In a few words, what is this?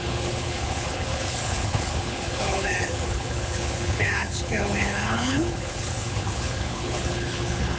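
coffee roaster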